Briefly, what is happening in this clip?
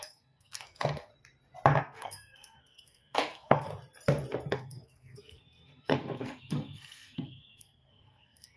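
Small metal ornaments and objects clinking and knocking as they are handled and set down. A dozen or so sharp, irregular strikes.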